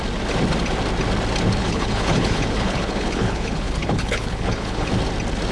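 Heavy rain pattering steadily, with a low steady hum, like a vehicle's idling engine, running beneath it.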